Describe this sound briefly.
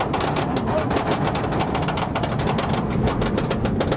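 Roller coaster chain lift hauling the train up the lift hill: a loud, fast, steady clatter of the chain and ratcheting anti-rollback.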